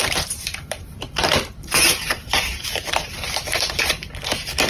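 Small resealable clear plastic bag crinkling and rustling in irregular bursts as a banknote is folded and slid inside and the bag is handled.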